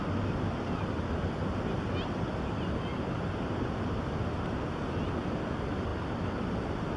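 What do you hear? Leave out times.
Fast-flowing stream water rushing steadily.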